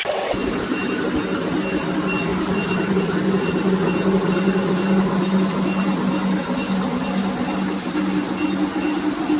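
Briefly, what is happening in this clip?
G-scale model train running on a garden railway.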